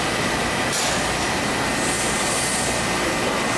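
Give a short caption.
Washington Metro railcar standing at an underground platform: a steady mechanical hum from its running equipment.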